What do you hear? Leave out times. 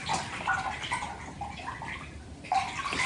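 Water in a filled bathtub being sloshed by hand.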